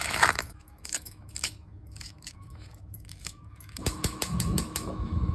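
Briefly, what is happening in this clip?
Green husks being torn and peeled off ears of sweet corn in quick crackly rips.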